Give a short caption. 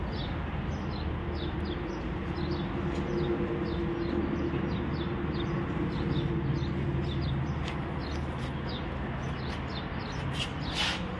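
Small birds chirping on and off over a steady low hum.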